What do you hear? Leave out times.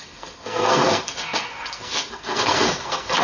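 Cardboard box being opened by hand: its flaps and tape rustling and scraping in a few short bursts.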